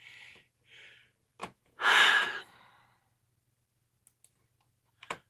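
A man sighs loudly about one and a half seconds in, after a couple of softer breaths. There is a sharp click just before the sigh and another near the end.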